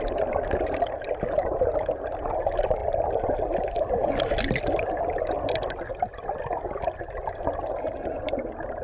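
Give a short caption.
River current heard underwater, gurgling and rushing against a submerged camera, with a few sharp knocks of stones on the riverbed.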